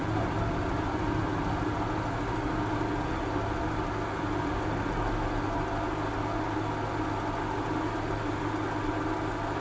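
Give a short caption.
Mazda Familia Astina engine idling steadily. A noisy water pump is mixed in, which the owner thinks makes up most of the sound.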